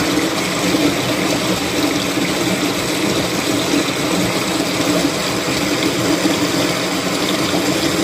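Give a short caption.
A stream of water running steadily, a continuous rushing trickle with no breaks.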